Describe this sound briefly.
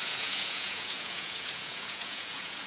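Several Märklin H0 model trains running on vintage metal M-track.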